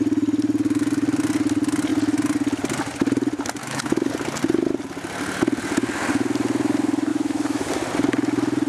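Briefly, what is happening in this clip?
ATV engine running steadily as the quad is ridden over a gravel river bar, its note wavering and dipping several times as the throttle eases and picks up.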